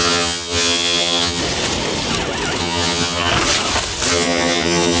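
Electric drive motor of an RC crawler truck whining in two short high-pitched bursts, about a second in and again near the end, over a rush of noise from the truck moving on the trail.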